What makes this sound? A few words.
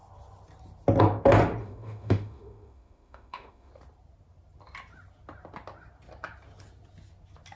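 wooden plane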